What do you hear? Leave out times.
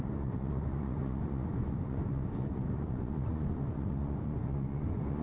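Steady low rumble of an N700 series Shinkansen running at speed, heard inside the passenger cabin.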